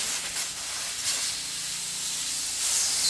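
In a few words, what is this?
hiss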